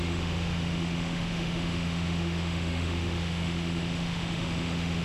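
Steady cockpit drone of a DHC-6 Twin Otter's two Pratt & Whitney PT6A turboprop engines and propellers in cruise-approach power, a constant low hum with even rushing noise and no change in pitch.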